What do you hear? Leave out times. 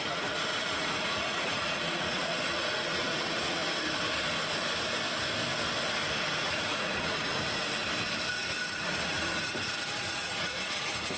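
Machinery running steadily and loudly: a dense, even mechanical noise with several steady tones through it.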